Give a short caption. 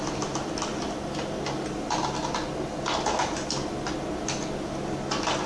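Keystrokes on a computer keyboard, typed in short irregular bursts with pauses between them, over a faint steady hum.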